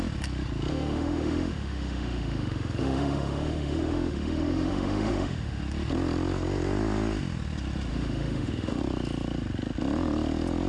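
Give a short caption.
Onboard sound of a racing engine at full effort through a race lap, revving up and falling off again and again as the vehicle accelerates and slows.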